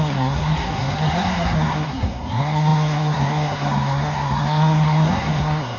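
Two-stroke chainsaw running at high revs while cutting into a tree being felled, its pitch wavering with the load. About two seconds in the revs drop sharply and climb back, and near the end they fall away.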